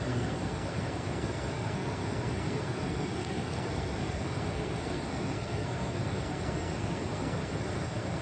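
Steady low background noise, even throughout, with no distinct knocks or rustles standing out.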